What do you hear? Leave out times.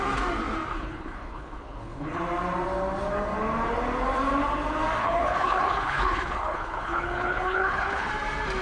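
Ferrari 812 Superfast's 6.5-litre naturally aspirated V12 under hard acceleration: the engine note climbs in pitch, drops sharply at each upshift and climbs again. This happens in three runs, the loudness dipping briefly between them.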